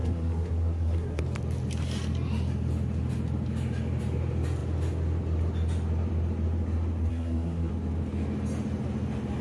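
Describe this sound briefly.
Houseboat's engine running with a steady low drone.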